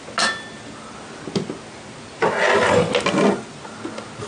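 Small parts clinking and clattering while a radio is taken apart. There is one sharp clink with a short ring near the start, then about a second of rattling clatter a little past halfway.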